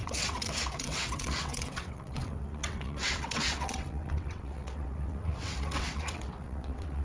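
Plastic trigger spray bottle spritzing insecticide onto a houseplant's leaves: a quick run of short hissing sprays in the first half, then a few more about five and a half seconds in.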